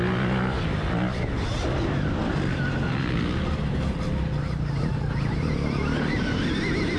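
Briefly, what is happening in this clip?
A Stark Varg electric dirt bike being ridden on a dirt motocross track.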